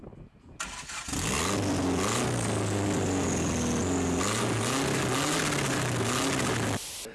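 The SU-carburetted engine of a red Ford Fiesta starts up a little under one and a half seconds in and runs, its revs rising and falling a few times. It cuts off shortly before the end.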